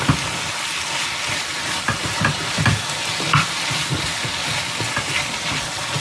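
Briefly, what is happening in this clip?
Stir-fry of vegetables, smoked turkey and brown rice sizzling in a non-stick frying pan, with a spatula stirring and a few sharp clicks as it knocks the pan.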